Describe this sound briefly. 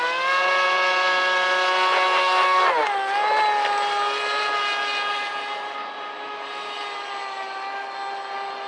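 Aquacraft Cajun Commander RC airboat's motor and air propeller running with a steady whine, its pitch rising and falling again and again as the throttle is worked.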